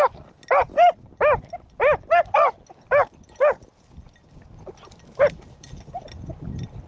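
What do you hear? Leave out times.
Beagle pups baying on a rabbit's scent trail.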